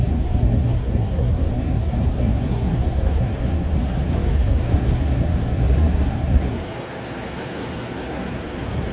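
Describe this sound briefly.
Wind rumbling on the microphone over a steady rush of sea, heard aboard a moving ferry.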